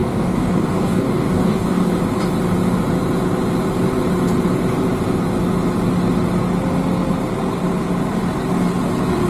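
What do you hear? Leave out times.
NIR Class 4000 diesel multiple unit standing at the platform with its diesel engines idling steadily.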